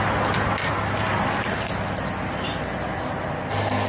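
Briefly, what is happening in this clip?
A ladle stirring broth in a large stainless-steel divided noodle-soup pot, with a few light metal-on-metal clinks, over a steady low rumble.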